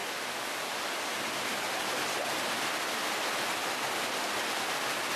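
Steady, even rushing noise in a forest, slowly growing louder, with no distinct events in it.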